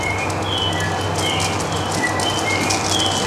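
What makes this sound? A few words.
guidance chime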